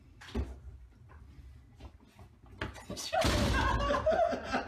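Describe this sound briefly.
A door being opened with faint clicks and knocks.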